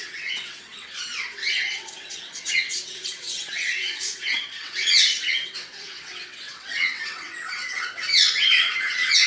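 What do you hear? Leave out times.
Chopi blackbirds (graúnas) calling and singing without a break: a dense run of loud, varied whistles and quick sweeping chattering notes.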